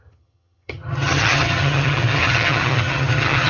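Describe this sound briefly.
A few handling knocks.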